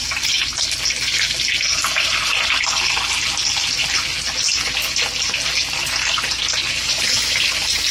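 Fish steaks shallow-frying in hot oil in a nonstick frying pan: a steady sizzle with frequent small crackles and pops, now and then a sharper pop as another piece goes into the oil.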